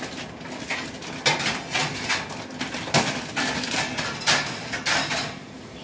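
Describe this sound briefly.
Steel kitchen utensils and dishes being handled.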